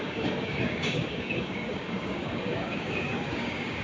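Passenger coaches of the Sealdah–New Delhi Rajdhani Express running past at speed: a steady rumble and rattle of wheels on the rails, with a sharp clack about a second in.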